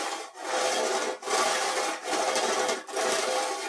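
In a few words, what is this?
metal scraping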